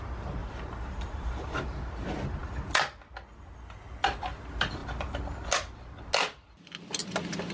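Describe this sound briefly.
Screwdriver prying and breaking open the plastic case of a 12 V sealed lead-acid Power Wheels battery: many sharp clicks, snaps and cracks of plastic giving way, with metal scraping on plastic.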